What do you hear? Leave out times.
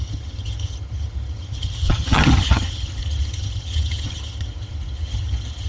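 A person slipping and sliding down a steep wooded slope.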